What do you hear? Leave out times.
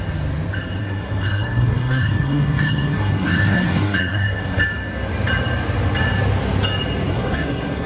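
Diesel train at a station.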